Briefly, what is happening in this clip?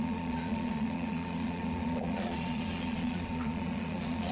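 Steady low electrical hum of a running desktop computer, with a few faint clicks as a hand presses at the front panel and optical drive.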